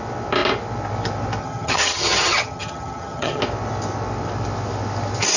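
Cordless drill backing bolts out of a small engine's crankcase cover in several short bursts, the longest about two seconds in.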